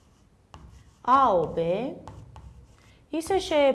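Chalk scratching and tapping on a chalkboard as letters are written, in faint short strokes. A woman's voice speaks loudly over it twice, about a second in and again near the end.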